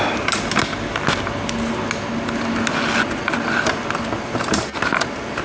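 Camera handling noise: scattered light clicks and rubs as a handheld camera is moved in close, over a low room background.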